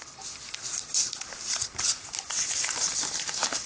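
Sheet of origami paper being folded and creased by hand: irregular light crinkles and sharp little clicks as a small corner is bent down and pressed flat.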